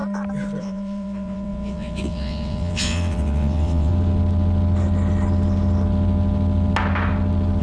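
Ominous film-score drone: a steady, sustained low tone with higher overtones, joined after about a second and a half by a deeper hum that swells and grows louder. Two sharp hits with a ringing tail cut through, about three and six and a half seconds in.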